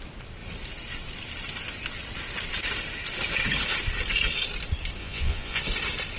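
A greater one-horned rhinoceros moving through tall dry grass: faint rustling and crackling of dry stems, with scattered small clicks.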